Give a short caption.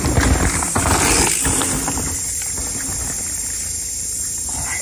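A mountain bike running down a downhill trail, recorded on a phone.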